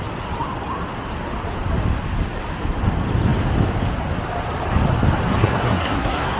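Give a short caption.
Wind buffeting the microphone in a gusty low rumble, over the wash of small waves breaking on a sandy beach.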